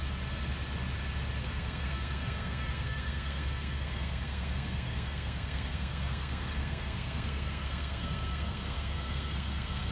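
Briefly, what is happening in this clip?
Helicopter rotor and turbine heard from inside the cabin: a loud, steady low drone with a faint steady whine above it.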